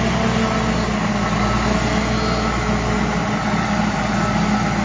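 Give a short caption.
2007 Caterpillar 735 articulated rock truck's diesel engine running as the truck manoeuvres.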